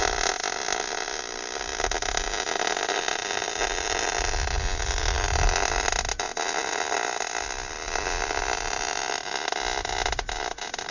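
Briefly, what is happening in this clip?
Electric welding arc crackling steadily on the steel steering box mount and chassis.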